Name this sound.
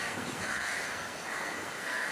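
crow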